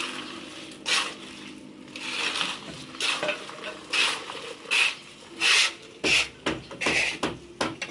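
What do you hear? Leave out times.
Steel shovel scraping and scooping across a concrete floor while mixing mortar.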